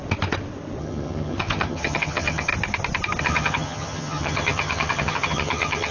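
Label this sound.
chisel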